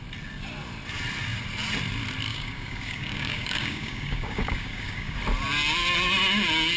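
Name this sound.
motorcycle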